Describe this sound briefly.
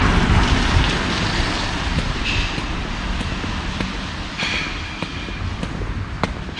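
A car passing on a wet street.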